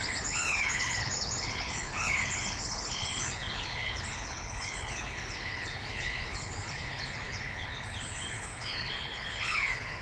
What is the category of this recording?
Soundscapes > Nature